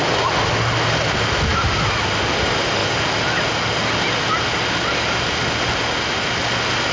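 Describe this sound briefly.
Steady hiss with a low hum underneath, the background noise of an old camcorder recording outdoors.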